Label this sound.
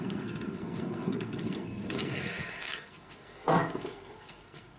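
gas torch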